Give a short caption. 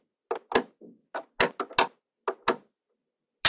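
Small magnetic balls clicking and snapping against each other in sharp, irregular clicks. A plastic card scraping and rattling through rows of the balls as it splits them.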